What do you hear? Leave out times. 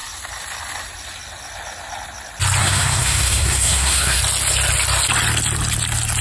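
Water from a garden hose running and splashing into a plastic basin of peppers as they are rinsed, with scattered knocks of the peppers being handled.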